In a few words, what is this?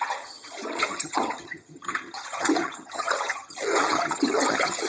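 water splashing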